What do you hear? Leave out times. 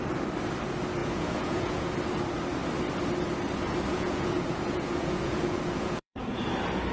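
ICE high-speed train at the platform: a steady whir and hum with a constant mid tone.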